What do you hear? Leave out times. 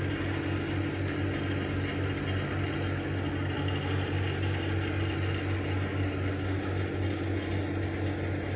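Steady low mechanical drone of a running engine or heavy machinery, a constant hum with overtones.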